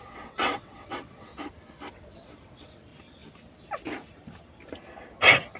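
German Shepherd breathing in short, noisy pants, about six over the few seconds, the loudest one near the end.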